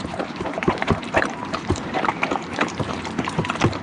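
A dog eating soft grilled salmon off a cutting board: wet chewing and lip-smacking in quick, irregular clicks, with one sharper knock near the end.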